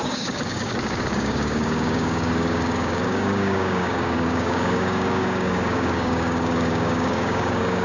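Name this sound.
lawn mower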